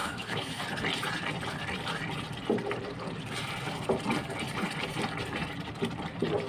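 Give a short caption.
A wooden spoon stirs chicken pieces through thick tomato gravy in a non-stick pot: wet squelching and scraping, with a few knocks of the spoon against the pot.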